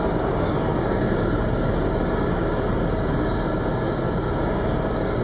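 Eurocopter EC130 EcoStar tour helicopter in flight, its turbine and rotors heard from inside the cabin as a loud, steady drone with several steady tones on top.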